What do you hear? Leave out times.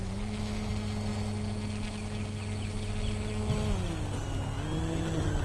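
Distant buzz of an RC glider's electric motor and propeller, its pitch rising and falling as the throttle changes, over a steady low rumble.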